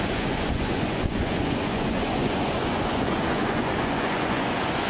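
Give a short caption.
Storm-driven surf breaking and washing up onto the sand in a steady rushing, with wind buffeting the microphone.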